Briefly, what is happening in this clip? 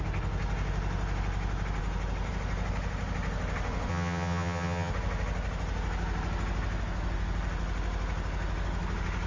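Old tractor's engine running as it drives along, heard from the driver's seat inside the cab.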